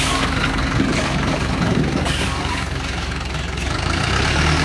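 Diesel engine of a Thaco Forland dump truck running steadily, the log-laden truck's wheels in deep mud, with short hissing noises near the start and about two seconds in. The engine note rises and grows louder near the end.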